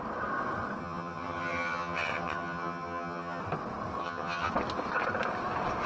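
Steady hum of a waiting car heard from inside the cabin, with a quick run of sharp mechanical clicks about two seconds in and a few more clicks and a short clatter later on.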